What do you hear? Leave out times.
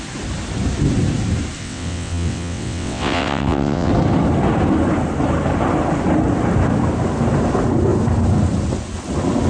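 Heavy rain falling steadily with rolling thunder.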